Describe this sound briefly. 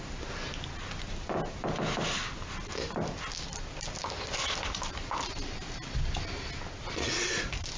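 Irregular light knocks, taps and clinks of small hard objects, a few at a time with pauses between.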